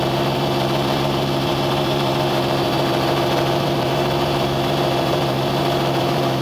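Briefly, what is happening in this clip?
An engine running steadily at a constant speed, giving an even drone that holds the same pitch throughout.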